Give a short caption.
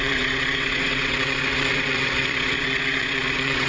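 Paramotor engine and propeller running at a steady throttle, one even drone with no change in pitch.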